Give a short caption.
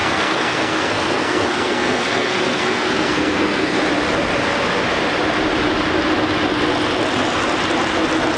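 Lionel O gauge model trains running on three-rail track: a steady running noise of metal wheels on the rails and electric motors humming, with no pause.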